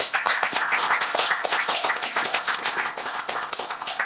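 Audience applauding: many people clapping in a dense patter that tapers off at the very end.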